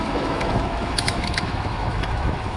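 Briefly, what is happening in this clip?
City street traffic heard from a moving bicycle: cars passing close by with rising and falling engine and tyre tones over a heavy low rumble of wind on the microphone.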